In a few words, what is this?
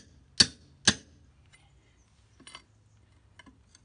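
hammer and chisel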